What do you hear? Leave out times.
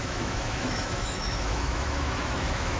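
Heavy diesel dump truck engine running steadily, its sound mostly low, with a few short clicks and faint squeals over it.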